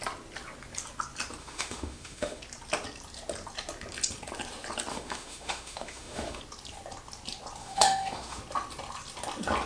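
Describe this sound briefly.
Dog eating raw turkey and sardine from a bowl: irregular biting, chewing and crunching, some crunches sharper and louder than others.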